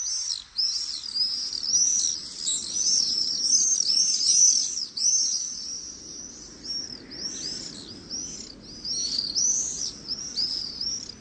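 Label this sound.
bird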